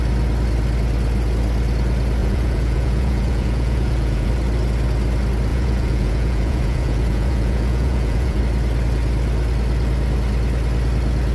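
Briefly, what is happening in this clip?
Tractor engine running steadily while the tractor is driven slowly over sand, heard from on board: a constant low drone.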